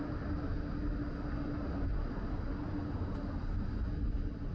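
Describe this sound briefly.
City street traffic noise with a tram passing and moving off, over a steady low hum.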